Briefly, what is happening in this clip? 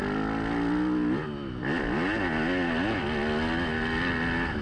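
Yamaha YZ250F's 250 cc four-stroke single-cylinder engine revving hard and dropping back over and over as the motocross bike is ridden around a dirt track. The pitch climbs through each gear and falls as the throttle is shut.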